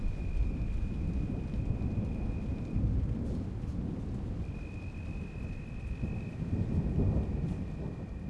El Altar
Dia de los muertos, Tlaxcala. Tormenta llegando en la noche, grillos.
"Toussaint" mexicaine, Jour des Morts à Tlaxcala, Mexico. Orages au loin, grillons, ambiance de nuit.
Grabado con Sennheiser MKH30/50, Decoded MS
grillos, orage, grillons, dia-de-los-muertos, noche, nuit, tormenta, altar, mexico, thunder, night, tlaxcala, field-recording